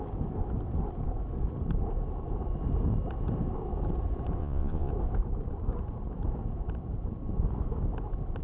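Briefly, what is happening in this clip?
Wind buffeting the microphone of a camera riding on a moving mountain bike, over a steady low rumble of knobby tyres rolling on a bumpy dirt track, with small knocks from the bumps.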